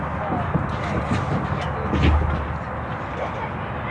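Playground background with faint children's voices in the distance, and a single dull thump a little over two seconds in.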